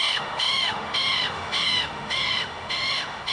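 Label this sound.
bird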